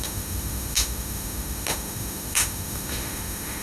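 Four short, sharp clicks, each under a second after the last, the final one loudest, over faint room tone.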